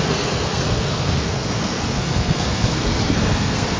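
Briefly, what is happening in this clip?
Sea surf breaking and washing over a rocky shore, a steady rush of white water with no single breaker standing out.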